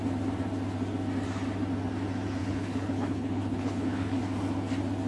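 Steady low hum with no change in pitch or level, and a couple of faint ticks near the end.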